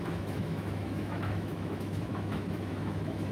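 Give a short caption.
Indesit tumble dryer running: a steady motor and drum hum under the rumble of tumbling laundry, with irregular light clicks and taps as items strike the turning drum.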